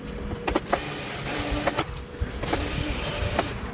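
A screwdriver working the screws of a TV power board: a handful of short, sharp clicks, roughly one a second, over a faint steady hum.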